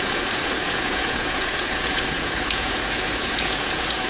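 Steady hiss, with a few sharp light clicks from a metal spoon scooping rice flour and a plastic flour bag being handled.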